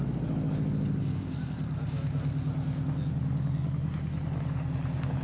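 Subaru WRX STI rally car's turbocharged flat-four engine idling loudly and steadily. About a second in, the idle drops slightly and settles into an even pulse.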